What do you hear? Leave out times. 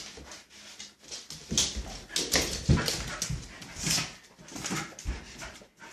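A dog whimpering and yipping in excited play while jumping at a waved towel, amid a run of irregular short scuffling and flapping sounds.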